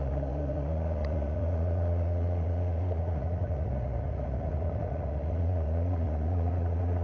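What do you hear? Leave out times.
Honda CB650F's inline-four engine running steadily at low revs as the motorcycle rolls slowly along.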